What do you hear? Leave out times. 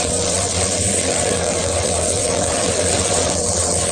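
Sheets of glutinous rice crust (guoba) deep-frying in a wok of hot oil: a steady sizzling hiss over a low steady hum.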